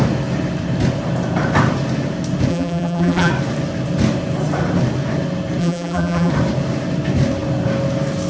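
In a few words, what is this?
candy puller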